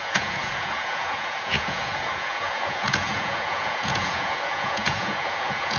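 Steady rushing of water heating to the boil, with a knife cutting through an apple and tapping on a plastic cutting board about once a second.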